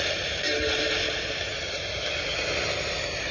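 ITC spirit-box radio hissing steady static as it sweeps, with a brief louder snatch of sound about half a second in.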